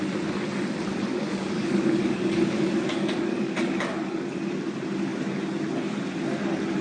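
Soft shell crabs deep-frying in hot oil in a wok: a dense, steady sizzle over a steady low hum. A few sharp metallic clinks about two and a half to three and a half seconds in, the spatula knocking against the wok.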